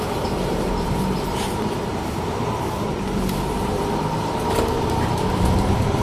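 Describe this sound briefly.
Inside a Mercedes-Benz Citaro 2 LE city bus, its Daimler OM 936 h diesel engine and ZF automatic gearbox working under load.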